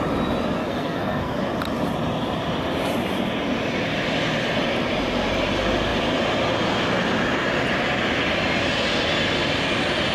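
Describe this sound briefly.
A Grob G115E trainer's four-cylinder piston engine and propeller passing low overhead.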